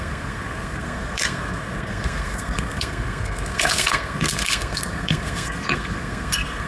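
Small clicks and knocks of a metal circuit-board holder being handled and set down on a silicone work mat: one sharp click about a second in, a loudest cluster of knocks around four seconds, then a few lighter taps.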